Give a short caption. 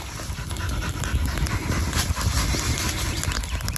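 Wood fire burning in a small metal camping stove: scattered sharp crackles and pops over a low rumble.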